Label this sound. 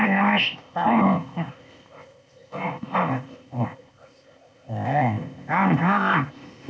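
dog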